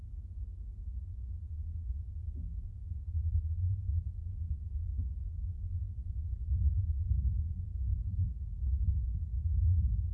Grybeliai, Lithuania, abandoned car
rusty, abandoned car for some unknown reason left in a meadow in soviet times...now the meadow turned to a young forest...contact mics on the car...does it still dream of highways?
Utenos apskritis, Lietuva, 7 January 2020